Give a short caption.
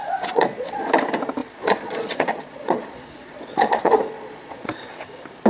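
Height-of-cut adjustment lever on a Hayter Harrier 41 lawn mower being worked through its notched plate, clicking into the notches: a series of sharp, irregularly spaced clicks.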